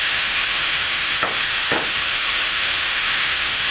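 Ground beef, Italian sausage and diced onion sizzling steadily in a hot skillet while being stirred with a wooden spoon. Two light clicks come about halfway through.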